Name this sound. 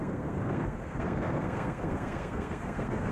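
wind noise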